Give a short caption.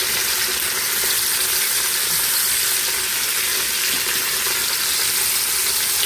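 Chicken thighs sizzling steadily in hot oil in the stainless inner pot of an Instant Pot, searing skin-side down to crisp the skin. Now and then a light click of metal tongs against the pot.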